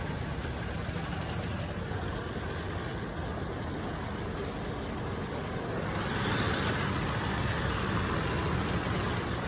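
Automatic car wash spraying water and scrubbing the car, heard from inside the closed cabin: a steady low rumble with a spray hiss that grows louder about five and a half seconds in.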